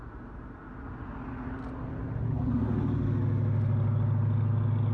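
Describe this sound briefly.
Motor vehicle engine running nearby with a steady low hum.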